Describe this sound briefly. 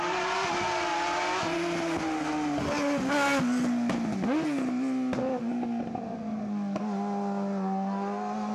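Small racing hatchback engines revving hard through tight cone chicanes, the pitch climbing and dropping again and again as the drivers lift off, brake and accelerate. Three separate passes are heard.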